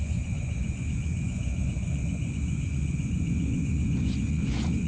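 Crickets chirring steadily at night in a fast, even pulsing trill, with a higher steady insect hiss above it and low steady noise underneath.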